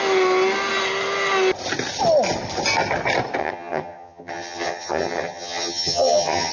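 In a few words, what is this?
power tools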